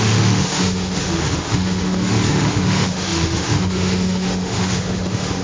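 Tour motorboat's engine running steadily as the boat moves over choppy river water, with a constant rush of water and wind.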